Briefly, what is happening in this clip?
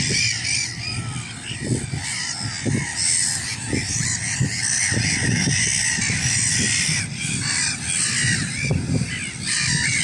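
Breeding colony of black-headed gulls calling: many harsh, overlapping calls without a break, with dull low thumps scattered throughout.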